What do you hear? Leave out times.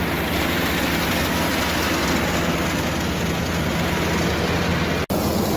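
Kubota combine harvester's diesel engine running steadily close by, with a steady low hum and a wide wash of machine noise.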